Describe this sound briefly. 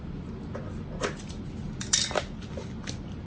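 Scattered sharp clicks and taps from scissors and bag pieces being handled on a sewing table, over a steady low hum.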